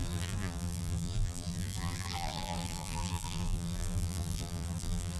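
Liquor poured from a bottle into a shot glass, a trickling pour lasting about a second and a half midway. Behind it a wood fire crackles with sharp pops over a steady low rumble.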